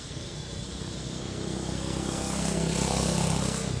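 A motor vehicle engine passing close by, growing steadily louder to a peak about three seconds in and easing off near the end.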